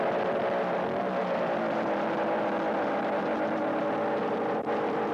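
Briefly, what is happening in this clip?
Two-stroke racing snowmobile engines running at high revs, a steady high whine whose pitch wavers a little.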